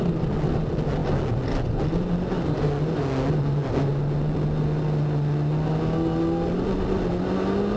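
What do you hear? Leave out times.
Competition car's engine heard from inside the cockpit, driven hard.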